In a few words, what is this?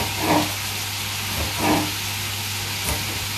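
frying pan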